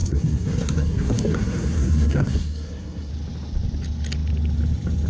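A spinning rod being cast and its reel worked, over a steady low rumble: one sharp knock about two seconds in, then a few light clicks from the spinning reel a couple of seconds later.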